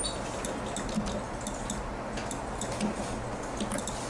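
Computer mouse clicking: a scattered series of light, sharp clicks at uneven spacing over a steady low room hum, as bolt parts are copied and placed in a CAD program.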